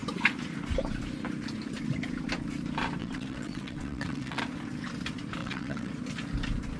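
A steady low engine hum, with irregular light clicks and taps scattered over it.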